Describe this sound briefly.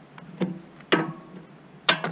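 Irregular clicks and knocks of plastic ATV body panels and covers being handled and pressed into place.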